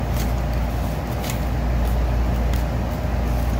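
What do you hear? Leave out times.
A plastic light pad stand being handled and worked, giving scattered faint clicks and rustles, over a steady low hum.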